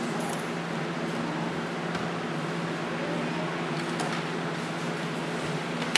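Steady low hum over an even hiss of room noise, with a single sharp tap about five and a half seconds in.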